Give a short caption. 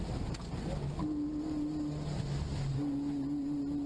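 Peugeot 205 GTI rally car's four-cylinder petrol engine heard from inside the cabin at stage pace.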